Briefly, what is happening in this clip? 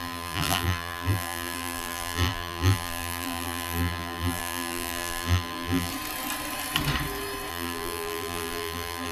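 Bambu Lab A1 Mini 3D printer printing PETG, its motors driving the print head and bed.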